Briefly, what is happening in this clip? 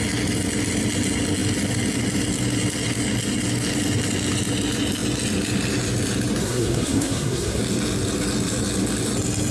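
Stick welding arc from a 7024 electrode, crackling and sizzling steadily as the final cap stringer is laid on thick steel plate, with a steady low hum underneath.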